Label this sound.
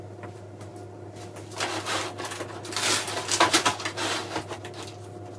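cleaning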